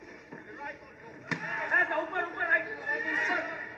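Human voices, not in clear words, with a sharp knock about one and a half seconds in.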